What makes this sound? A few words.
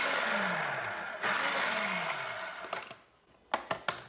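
food processor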